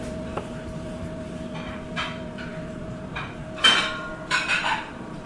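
Metal pans and utensils clattering in a commercial kitchen: several separate ringing knocks, the loudest about three and a half seconds in, over a steady hum.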